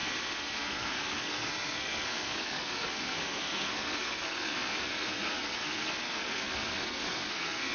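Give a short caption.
GWR King class steam locomotive standing with steam escaping from it: a steady hiss with a faint high tone running through it.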